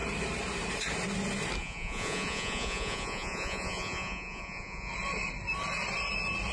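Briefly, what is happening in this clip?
Electric motors of a radio-controlled tractor-trailer tipper truck whining as it drives and its tipping bed lowers and lifts, the pitch wavering and gliding.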